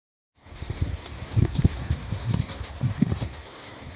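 Small creek running steadily after rain, a continuous watery rush with irregular low rumbles through it; the sound starts about half a second in.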